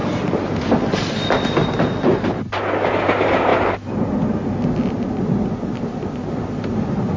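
Train running along the rails, its wheels clacking over the track in an uneven rhythm. The rushing noise turns suddenly brighter for a second or so around the middle, then settles to a softer steady rumble.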